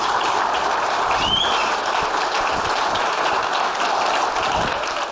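Congregation applauding, a steady patter of many hands clapping that fades out at the very end, with a brief high whistle about one and a half seconds in.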